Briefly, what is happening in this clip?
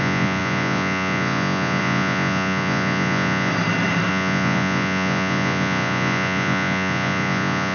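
Truck-mounted hydraulic crane's engine running steadily while the crane hoists a precast concrete section.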